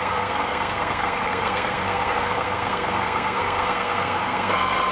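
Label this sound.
wood lathe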